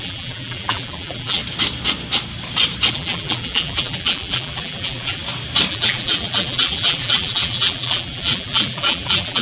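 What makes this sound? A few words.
fish scaling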